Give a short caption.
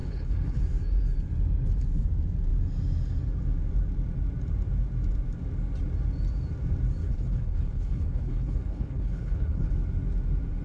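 Steady low rumble of a car driving at low speed, engine and tyre noise heard from inside the cabin.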